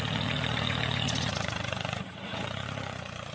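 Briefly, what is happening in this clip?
Toy steam train set sounding its whistle: a chord of several steady tones.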